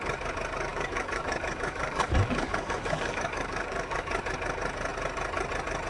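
Truck engine running steadily, with a short thump about two seconds in.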